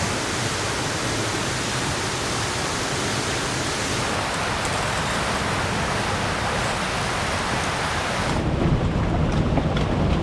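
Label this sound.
rapids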